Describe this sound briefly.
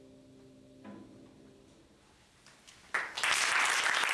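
The last held notes of a piece fade away.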